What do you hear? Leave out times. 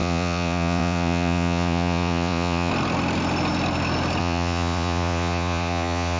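Minneapolis-Moline tractor engine running steadily under load while pulling a plow, a strong low hum.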